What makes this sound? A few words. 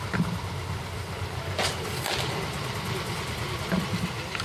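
catcher's mitt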